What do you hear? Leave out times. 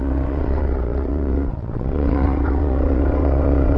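Suzuki DRZ400S single-cylinder four-stroke engine running under throttle on a muddy trail.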